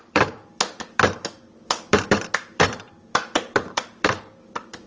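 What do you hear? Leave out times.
The cup-game rhythm played on a tabletop: hand claps, taps on the table and a plastic cup lifted, knocked and set down again.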